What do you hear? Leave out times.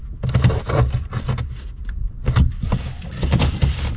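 Plastic dashboard trim panel being pulled and worked against its hidden retaining clips: a series of irregular knocks, creaks and clicks.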